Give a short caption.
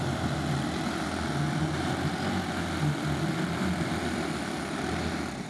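Twelve O.S. FS-62V four-stroke glow engines of a giant-scale RC Dornier Do X flying boat model running together while it taxis on grass, a loud, steady multi-engine drone.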